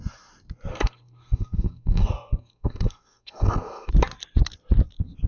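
Tennis balls being struck with rackets and bouncing on the court during a forehand rally: a series of sharp pops, irregularly spaced about half a second to a second apart.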